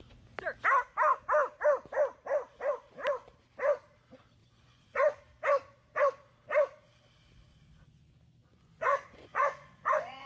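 A dog barking in quick runs of sharp barks, about three a second: a string of about nine, a pause, four more, then a few more near the end.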